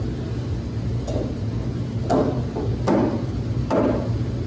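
Draw knife paring thin shavings from wood with a sharp blade: about six short cutting strokes, roughly one a second, the last three loudest. A steady low hum runs underneath.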